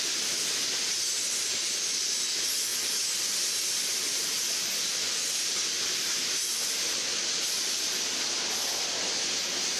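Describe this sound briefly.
Freight train of covered grain hopper cars rolling past close by: a steady, loud noise of steel wheels on the rails. It opens as the trailing diesel locomotives go by.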